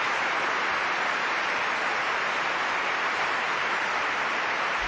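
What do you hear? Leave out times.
Concert audience applauding, a dense, steady clapping.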